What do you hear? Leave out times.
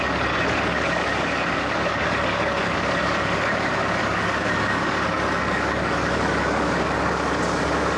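Peterbilt semi truck's diesel engine idling steadily.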